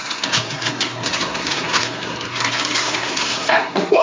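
Office paper shredder running and chewing through paper, a steady grinding motor noise that cuts off suddenly near the end.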